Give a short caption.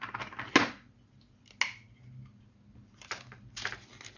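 Small plastic packets of diamond-painting drills crinkling and rustling as they are handled, in short, irregular bursts.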